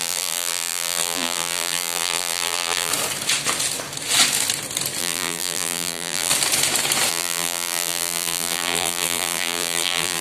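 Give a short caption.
Thin plastic carrier bag crinkling and rustling as it is handled and shaken to pour cat food out onto a foam tray, with many small crackles that come and go in loudness.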